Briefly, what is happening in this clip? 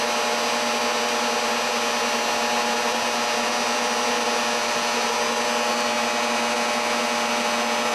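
Homemade induction heater running under load as it heats an iron billet, its cooling fan giving a steady whir with a constant hum underneath.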